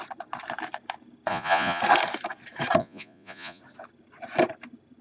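Foil trading card packs crinkling and rustling as they are handled and restacked by hand, with a denser burst of crinkling about one and a half seconds in and scattered sharper ticks after it.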